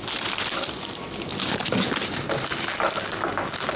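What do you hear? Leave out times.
Clear plastic bag crinkling and rustling as it is handled, an irregular run of crackles.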